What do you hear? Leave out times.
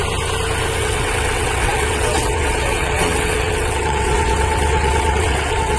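Tractor's diesel engine running steadily while it powers a Bull tractor-mounted backhoe digging.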